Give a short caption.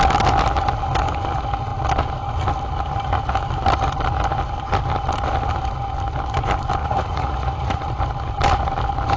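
Mountain bike descending a rocky dirt trail: wind rush on the microphone and the bike rattling and knocking over stones and roots, over a steady mid-pitched hum.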